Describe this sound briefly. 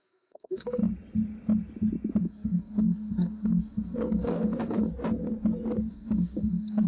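Pulse-wave generator ('Little Thumpa' thumper) knocking in a buried plastic water line, picked up through an acoustic ground microphone and headset.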